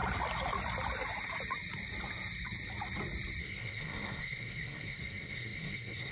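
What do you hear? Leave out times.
Steady night chorus of crickets, a constant high-pitched trill.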